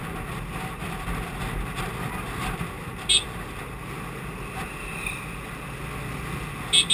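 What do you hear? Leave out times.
TVS Apache RTR 180 motorcycle's single-cylinder engine running under way.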